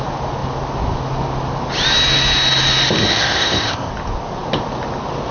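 Power drill spinning up to a steady whine about two seconds in, running for about two seconds and stopping, with a few short clicks around it.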